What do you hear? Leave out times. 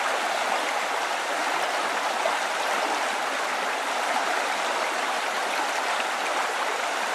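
Running water from a stream, a steady, even rush with no breaks.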